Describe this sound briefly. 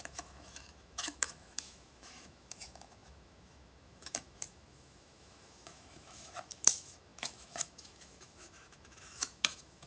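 Stiff cardboard pages and flaps of a board book being handled: irregular clicks, taps and short scrapes as pages turn and flaps are lifted and rubbed.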